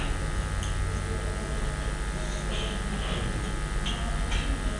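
Steady low electrical hum with hiss, the background noise of the recording microphone, with a few faint short soft sounds over it.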